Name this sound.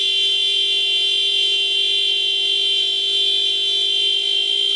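car chime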